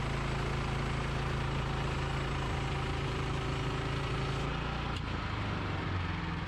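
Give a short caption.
Woodland Mills bandsaw mill's engine running steadily under load as the band blade saws through a green alder cant.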